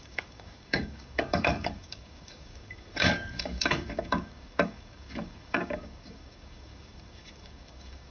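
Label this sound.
metal parts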